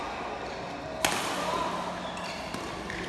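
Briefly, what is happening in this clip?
Badminton rackets striking a shuttlecock during a doubles rally.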